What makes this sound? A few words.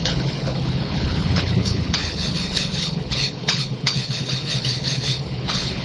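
hammer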